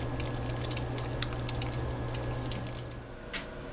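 Several kittens eating wet cat food, a rapid stream of wet smacking and clicking chewing and lapping sounds over a steady low hum. The eating sounds and the hum stop together about three and a half seconds in.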